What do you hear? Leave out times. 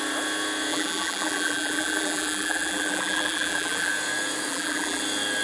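Electric-powered radio-controlled scale model of a Piasecki H-21 tandem-rotor helicopter in flight: a steady high motor whine with the whir of its two rotors.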